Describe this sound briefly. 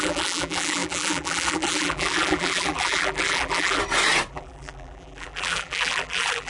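Handsaw cutting through a curly padauk hardwood blank, a steady back-and-forth rasp with the blade ringing faintly.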